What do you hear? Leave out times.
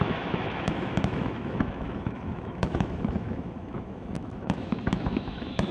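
Aerial fireworks display: shells bursting in a rapid mix of bangs and crackling.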